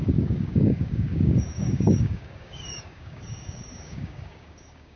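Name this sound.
water splashing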